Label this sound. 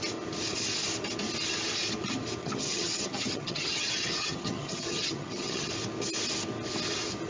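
paintbrush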